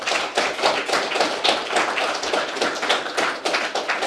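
Audience applause: many people clapping at once, a dense, uneven stream of hand claps.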